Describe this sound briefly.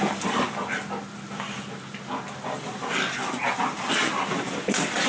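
Two dogs play-fighting on a bed: panting, snuffling and scuffling in the bedding in uneven bursts.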